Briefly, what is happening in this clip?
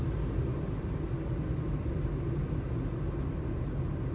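Engine and road noise inside a moving car's cabin.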